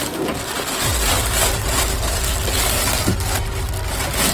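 Clear plastic bag rustling and crinkling as it is pulled off a 15-inch car subwoofer, with low rumbling from handling joining about a second in.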